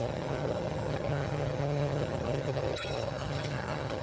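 Steady low hum and rush of a noodle stall's boiling steel broth pot, with a wire noodle strainer being worked in it and a single sharp metal clink about three seconds in.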